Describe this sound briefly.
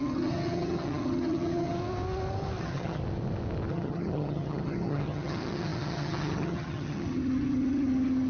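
BMW motorcycle engine under way, its note rising and falling as the rider accelerates, shifts and eases off, with wind rushing over the microphone.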